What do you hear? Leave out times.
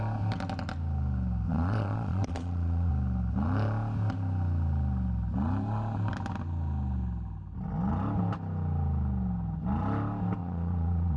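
Mercedes-AMG G63's V8 exhaust, fitted with a custom muffler and Brabus tips, revved again and again.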